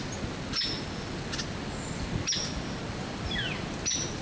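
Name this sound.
bird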